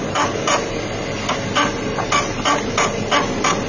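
Amiga 1200 floppy drive clicking as its head steps from track to track, reading the Workbench 3.1 disk while the installer copies files. About three sharp clicks a second, with a short gap near a second in, over a faint steady hum.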